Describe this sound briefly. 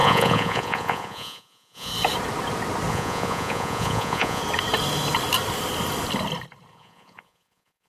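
Scuba diver's open-circuit regulator breathing underwater: bubbling, gurgling exhaust bubbles in four long runs with short pauses between, some with a brief hiss.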